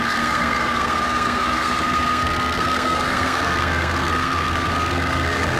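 Suzuki Hayabusa 1300 inline-four motorcycle engine in a small race car with an Akrapovic exhaust, running hard at high revs through a sequence of corners. Its pitch holds nearly steady, with only a slight dip near the start. Loud, as heard onboard.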